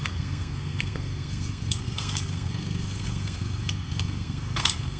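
Scattered light clicks and taps of a folding camp chair's frame poles being handled and slotted into its hub, the sharpest click a little before the end, over a steady low rumble.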